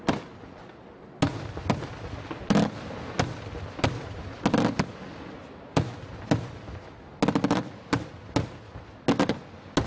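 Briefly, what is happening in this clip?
Daytime fireworks.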